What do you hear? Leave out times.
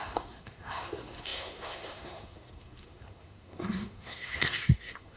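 Hands handling and opening small plastic pineapple-shaped containers of clay: irregular rustles and scrapes with a few sharp clicks, and clay squeezed out of a container into a tray of slime.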